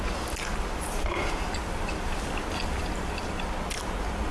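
A person chewing a mouthful of soft beef burger with the mouth closed, making a few faint mouth clicks over a steady low hum.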